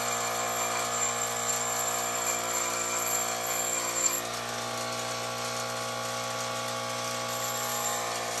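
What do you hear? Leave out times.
Bench grinder running as a metal knife guard is held against the wheel to shape it, a steady motor hum with grinding.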